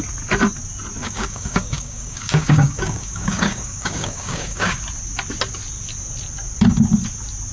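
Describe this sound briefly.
Scattered knocks, taps and dull thumps as a plastic-pipe eel trap is shaken and knocked over a bucket to free sticky eels that will not pour out.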